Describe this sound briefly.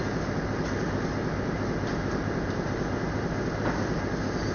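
Corrugated-box production line running: flexo folder gluer, roller conveyors and palletizer giving a steady, fast mechanical clatter, with an occasional louder knock.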